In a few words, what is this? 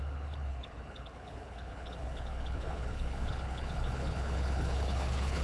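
tow truck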